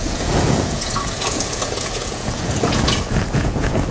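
Caramelized onions being dumped from a pan into a stockpot of boiling water: a faint, steady splashing with a few light clicks of the pan about three seconds in.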